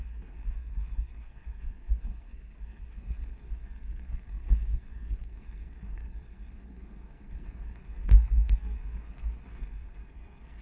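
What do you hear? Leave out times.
Wind buffeting an action camera over the low rumble of a mountain bike rolling on a gravel forest road, with sharp knocks from bumps now and then.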